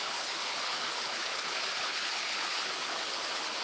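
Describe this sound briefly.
Steady rain falling on wet paving, an even dense hiss, with a faint engine hum beneath it.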